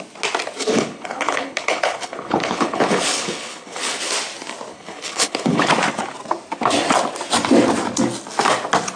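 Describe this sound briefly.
A Hot Wheels five-pack's cardboard and plastic packaging being torn and crinkled open by hand, in irregular rustles and rips.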